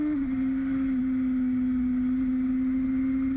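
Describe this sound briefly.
Sportbike engine at track speed, recorded onboard.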